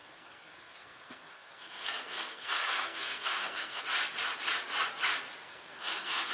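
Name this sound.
scraping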